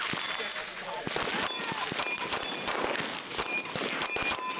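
A handgun firing a string of shots, with steel target plates clanging and ringing as they are hit.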